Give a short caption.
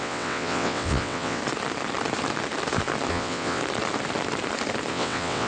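Steady rain falling on a gravel road and roadside vegetation, an even hiss of drops.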